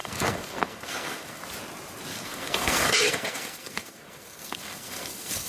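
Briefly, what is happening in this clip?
Rustling and clattering as a plastic tarp is brushed aside and dried corn cobs are rummaged in a woven basket, in a few short rough bursts.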